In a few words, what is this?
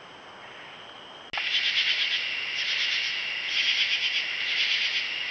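insects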